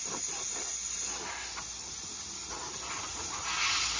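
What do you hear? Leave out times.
Compressed-air blow gun hissing as it blows water and leaves off a washed dirt bike.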